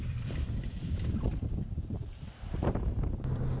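1993 Ford Explorer's 4.0-litre V6 and running gear giving a steady low rumble as it drives, with wind buffeting the microphone. A steady low engine hum comes in near the end.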